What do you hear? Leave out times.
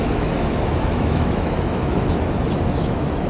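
Small birds chirping over and over in short, high, falling notes, over a steady low rumble of city noise.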